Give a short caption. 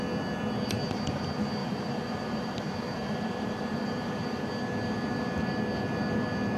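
Business jet's engines heard inside the cabin during the climb after takeoff: a steady rush with several fixed whining tones and a low hum underneath.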